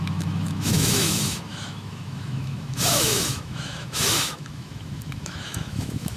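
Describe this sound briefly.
A person blowing hard at a dandelion seed head in a series of short, sharp puffs of breath.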